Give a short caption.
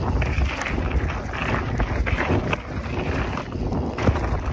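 Wind buffeting the microphone over the rush and rattle of a mountain bike's tyres on a dirt trail as it descends at speed, with scattered knocks from bumps.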